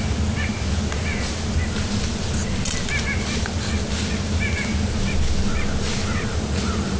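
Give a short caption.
Birds calling in the distance: short calls repeated throughout over a steady low outdoor rumble, with a few sharp clicks.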